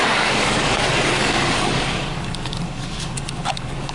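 Water spray from a Belanger Saber SL1 in-bay automatic car wash hitting the car's roof and glass, heard from inside the car. The steady hiss dies away over the first two seconds, leaving scattered drips and ticks of water on the glass.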